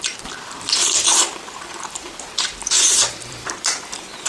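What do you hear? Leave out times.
Close-miked eating of chicken curry and rice.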